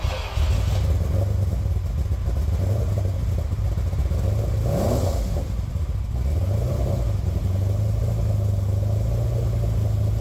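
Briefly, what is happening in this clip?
Lamborghini Countach 5000 Quattrovalvole V12 starting up, heard from behind its quad exhaust tips.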